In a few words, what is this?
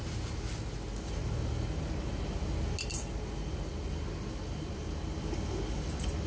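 plastic bag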